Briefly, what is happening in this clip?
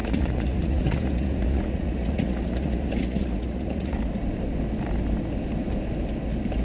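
Vehicle interior noise while driving slowly over a rough, rutted dirt track: a steady low rumble of engine and tyres, with scattered small knocks and rattles from the bumps.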